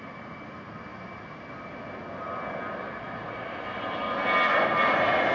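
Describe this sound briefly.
Boeing 737-700's twin CFM56-7B turbofan engines at takeoff thrust as the jet lifts off and climbs past.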